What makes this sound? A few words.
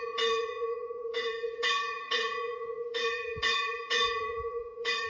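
bell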